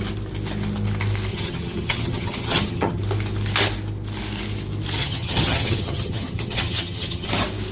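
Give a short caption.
Clear plastic wrap being crumpled and pulled off an appliance.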